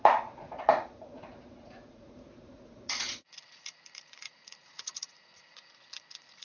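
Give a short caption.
Small hex driver backing screws out of a DJI Phantom's plastic arms.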